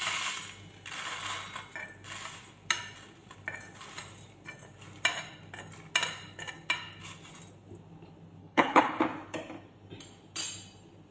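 Roasted whole spices rattling and sliding out of a frying pan into a steel mixer-grinder jar, the pan's edge tapping and scraping on the jar's rim in a run of clicks and knocks, with a louder scrape about eight and a half seconds in.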